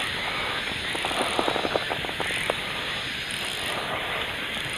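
Soft, steady lapping of rippled water around a float tube while a bass is played on a fly rod, with a run of small clicks and splashes from about one and a half to three seconds in.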